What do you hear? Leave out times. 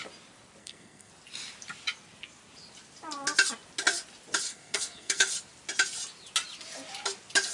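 Spoons clinking and scraping on steel plates during a meal: a stream of short, irregular clicks and scrapes.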